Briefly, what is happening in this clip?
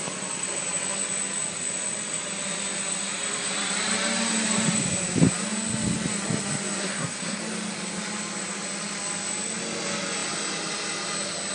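Hobby multirotor drone's propellers and motors buzzing steadily as it climbs and hovers overhead. The sound grows louder as it passes close.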